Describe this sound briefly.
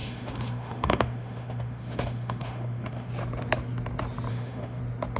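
Thin Bible paper and the book's cover being handled: faint scattered rustles and light ticks, over a low steady hum.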